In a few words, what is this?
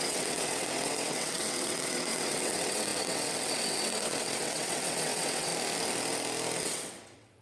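rock drill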